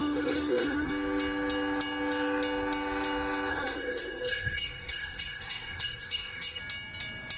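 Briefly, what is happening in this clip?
Railroad grade-crossing bell ringing in rapid, even strokes while a passing train sounds its multi-note horn in two long blasts.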